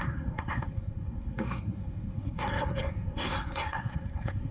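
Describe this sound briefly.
A metal spoon clinking and scraping against a metal kadai and a steel bowl as parboiled taro pieces are scooped out of the water; irregular clinks, some ringing briefly.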